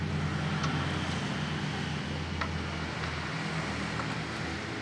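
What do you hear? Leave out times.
A motor vehicle engine running steadily in the background, a low hum that holds throughout.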